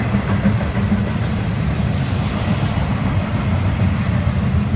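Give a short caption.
Intermodal freight train's container and trailer cars rolling past.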